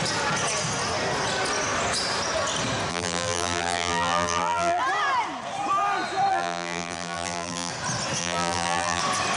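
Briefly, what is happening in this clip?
Youth basketball game in a large gym: a basketball being dribbled on the hardwood floor under steady, indistinct shouting and chatter from players and spectators, with a couple of brief high squeaks.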